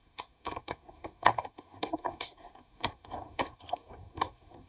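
Screwdriver turning a screw into the plastic housing of a Brother KH840 knitting machine carriage to fasten its handle: a run of small, irregular clicks and ticks, several a second.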